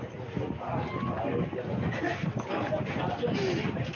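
Indistinct chatter of several spectators talking over one another, with a few short clicks and knocks.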